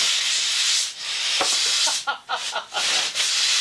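Compressed air hissing loudly as it feeds the air cylinder of a homemade pneumatic bar stool, pushing the seat up on its post. The hiss dips about a second in, comes in several short spurts a second later, then runs steady again.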